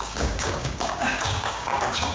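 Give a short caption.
A long table tennis rally in a large hall: the ball clicking off rackets and the table in a quick, steady back-and-forth.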